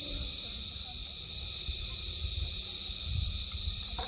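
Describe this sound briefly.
Evening insect chorus: a steady high-pitched chirring that pulses in a fast, even rhythm. Under it is a low rumble.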